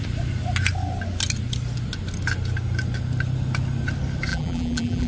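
Scattered light clicks and taps of plastic as the battery-powered toy locomotive and a screwdriver are handled, over a steady low hum.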